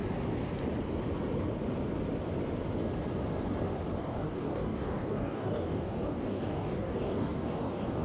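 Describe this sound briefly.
River rapids rushing loudly and steadily, a dense churning of water.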